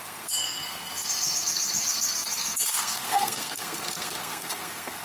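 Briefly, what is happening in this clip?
Steel parts of a small home-built milling machine carriage being handled.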